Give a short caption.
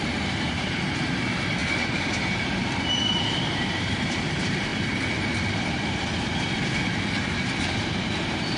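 A freight train with an electric locomotive at its head approaches and passes close by, hauling container wagons.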